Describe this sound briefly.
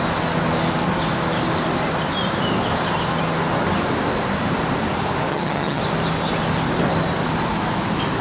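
Outdoor ambience: small birds chirping on and off, short high calls scattered throughout, over a steady background hiss.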